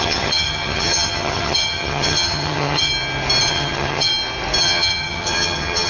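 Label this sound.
level crossing bell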